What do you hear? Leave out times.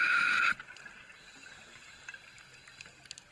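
Scuba regulator exhaust.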